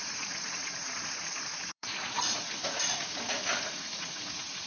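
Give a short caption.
Bakwan vegetable fritters deep-frying in a wok of hot oil: a steady sizzle.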